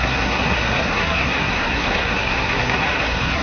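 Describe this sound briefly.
Steady truck engine and road noise heard from inside the moving cab: an even low rumble with a faint steady high tone.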